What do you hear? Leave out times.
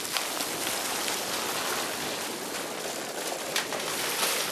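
Dense, continuous clatter of a great many small wooden planks tumbling and spilling onto a hard floor, with a few sharper knocks standing out, slowly getting louder.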